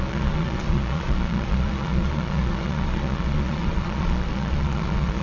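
Thin vegetable strips frying in oil in a pan: a steady sizzling hiss with faint crackles over a constant low hum.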